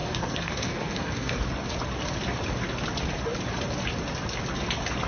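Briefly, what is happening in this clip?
Steady rain falling on a garden pond and its rocks: an even hiss with many small drop ticks.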